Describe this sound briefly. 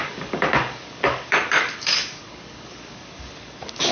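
Glass jars and dishes being set down and knocked together on a kitchen counter.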